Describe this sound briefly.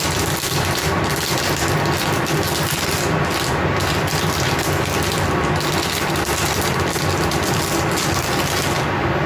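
An electric fan running steadily, under the crinkle and crackle of thin clear plastic bags being handled and opened.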